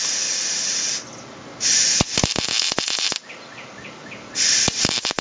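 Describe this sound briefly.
Arc welding on the truck's engine-bay sheet metal.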